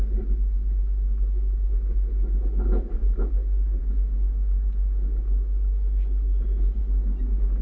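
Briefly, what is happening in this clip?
Steady low rumble of a moving SNCF Bombardier electric multiple unit, heard from inside the carriage, with three louder knocks spread through it.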